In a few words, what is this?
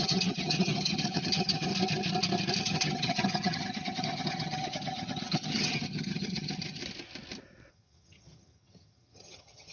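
wind-up toy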